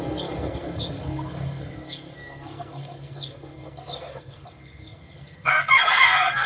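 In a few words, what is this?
rooster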